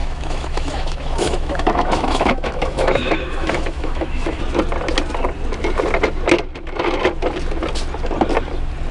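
Footsteps crunching irregularly on loose pea gravel, with plastic clatter as a large plastic toy truck is picked up and handled, over a steady low hum.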